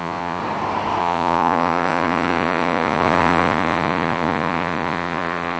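A car, a people carrier, drives past: its tyre and engine noise swells over about two seconds, peaks near the middle, then fades as it moves away, over a steady background hiss.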